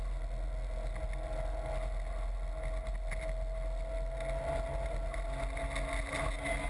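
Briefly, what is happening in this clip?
BMW E30's engine driven hard on a race track, heard from inside the cabin, its pitch rising and falling with the revs through gear changes, over steady wind and road noise.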